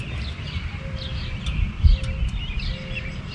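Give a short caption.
Songbirds chirping over a low rumble.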